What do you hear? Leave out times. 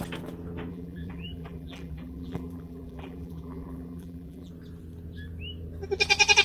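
Nigerian Dwarf goats bleating.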